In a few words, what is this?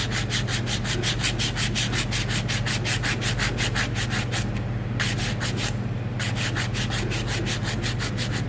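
nail file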